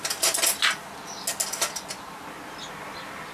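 Makeup brush tapping and scratching against an eyeshadow palette: a quick run of small clicks over about two seconds, then stillness.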